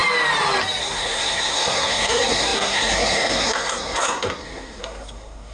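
Small milling machine's spindle motor winding down after being switched off, its whine falling steadily in pitch and fading, with a couple of sharp knocks about three and a half seconds in.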